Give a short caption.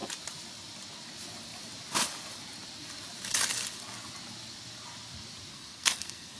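Dry leaf litter crackling as the monkeys shift about.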